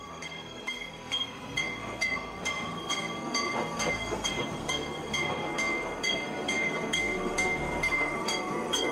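Narrow-gauge steam locomotive with its train passing close by, a regular beat of about three strokes a second with a ringing tone on each stroke.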